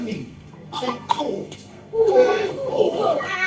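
Young children's voices speaking in a few short phrases with brief pauses between them.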